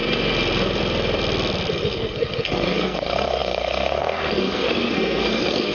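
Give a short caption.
Small engine of a kids' Chinese ATV running under way, revving up and easing off again and again with the throttle.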